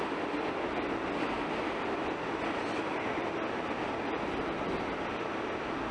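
R46 subway car running through an underground tunnel, heard from inside the car: a loud, steady rumble and rush of steel wheels on the rails.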